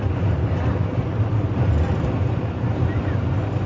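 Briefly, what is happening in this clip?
Steady engine rumble and road noise heard from inside a moving bus.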